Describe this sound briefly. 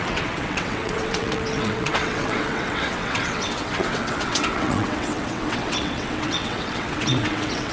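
Outdoor ambience in falling snow: a steady hiss with scattered light ticks, and birds calling now and then, with a few short low coo-like notes.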